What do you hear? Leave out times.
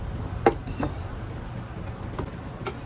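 A metal utensil clinking against ceramic plates while eating.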